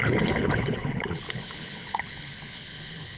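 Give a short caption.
Scuba diver breathing through a regulator underwater.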